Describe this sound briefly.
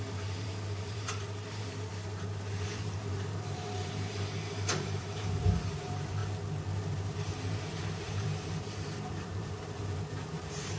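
A steady low mechanical hum.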